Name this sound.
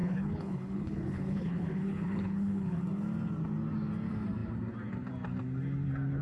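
race car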